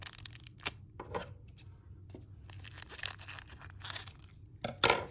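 Foil booster-pack wrapper crinkling in the hands and being torn open, with the loudest rip about four and a half seconds in.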